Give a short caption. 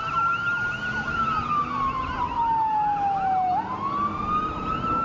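Fire engine pulling out and accelerating, its engine running loudly.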